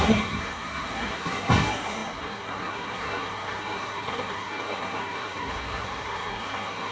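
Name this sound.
machine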